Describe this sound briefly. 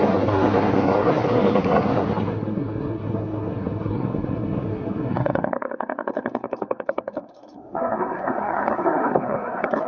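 AH-1Z Viper attack helicopter in flight, its rotor and turbine engines running steadily.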